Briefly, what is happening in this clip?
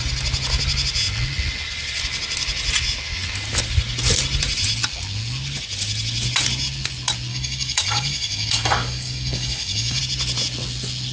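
Dry vines, leaves and twigs rustling, crackling and snapping as they are handled and pulled by hand along a bamboo-stake and wire-mesh fence.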